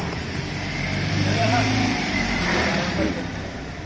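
A motor running with a low hum, swelling louder through the middle and fading again toward the end.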